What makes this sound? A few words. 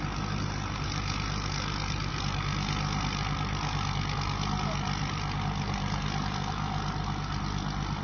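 combine harvester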